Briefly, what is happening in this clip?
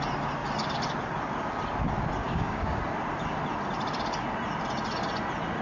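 Birds chirping and calling in short bursts over a steady background hum.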